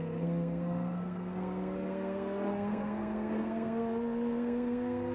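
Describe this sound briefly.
Dodge Viper race car's engine heard from inside the cockpit at full throttle.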